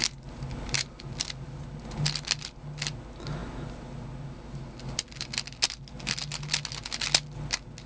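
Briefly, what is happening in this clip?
Magic Friends 3x3 speedcube, a Dayan Zhanchi clone, turned quickly by hand through a solve: irregular runs of plastic clicking and clacking as the layers turn, with brief pauses between them.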